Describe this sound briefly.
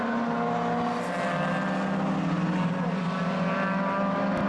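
Several historic racing cars at full throttle, their engine notes overlapping and rising as they accelerate away through the gears.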